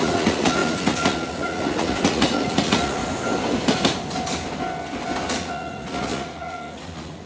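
Yoro Railway electric train passing close by, its wheels clacking over the rail joints, then fading as it moves away. A level-crossing warning bell rings steadily alongside and stops shortly before the end.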